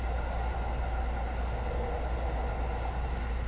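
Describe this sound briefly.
Running noise inside a JR Joban Line electric local train in motion: a steady low rumble of wheels on rail with a faint steady hum on top.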